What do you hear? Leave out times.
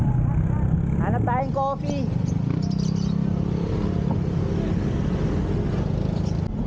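Steady low rumble of passing road traffic and wind on the microphone.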